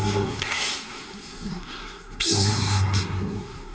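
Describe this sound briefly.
An old, blind dog growling and barking while its matted coat is clipped.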